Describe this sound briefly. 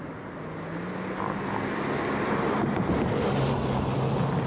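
A road vehicle driving past.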